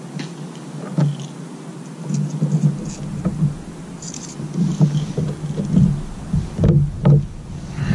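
Low, uneven rumble of wind buffeting the microphone, swelling about two and a half seconds in. Over it come a few light knocks and clicks as fishing tackle is handled in the kayak, two close together near the end.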